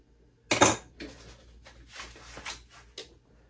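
Wire cutters snipping through a plastic zip tie: two loud sharp clicks about a second apart, followed by light scattered clicks of handling.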